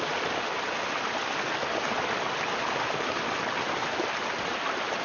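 Shallow water running steadily over the ground, a continuous rushing and splashing.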